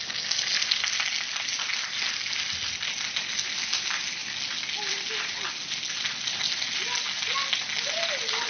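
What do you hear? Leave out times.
Light rain falling steadily on wet paving tiles, an even crackling patter.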